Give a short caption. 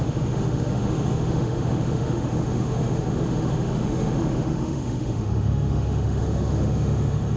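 Semi truck's diesel engine pulling at highway speed, heard from inside the cab, with a high whine over the drone.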